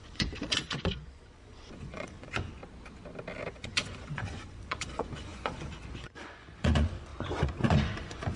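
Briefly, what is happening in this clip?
Irregular clicks, knocks and rattles of plastic dashboard trim and wiring connectors being handled and unplugged while a Toyota MR2's instrument cluster is worked loose with hand tools.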